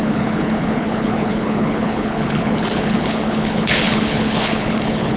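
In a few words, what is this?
plastic drape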